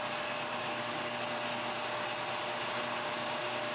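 Electric motor of a vintage Walker four-post car lift running steadily with a constant whine and hum as it raises a car on its newly fitted wire-rope cables.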